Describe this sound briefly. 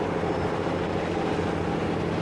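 An engine droning steadily with a constant low hum, its pitch unchanging throughout.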